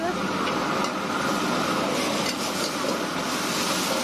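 Yellow noodles and vegetables stir-frying in a wok over a high gas flame: a steady rushing noise with sizzling, and a few clinks of the metal ladle against the wok.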